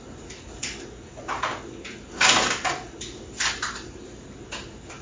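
Tin cans and jars set down and shifted on kitchen cabinet shelves: a handful of light, short knocks and clatters spread over several seconds, the loudest about two seconds in.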